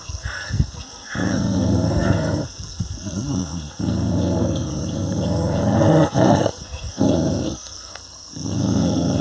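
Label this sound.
dog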